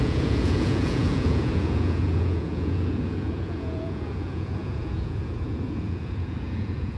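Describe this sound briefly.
Empty ballast train of steel hopper wagons rolling past close by, wheels clattering and rumbling on the rails, pushed from the rear by a DD51 diesel-hydraulic locomotive.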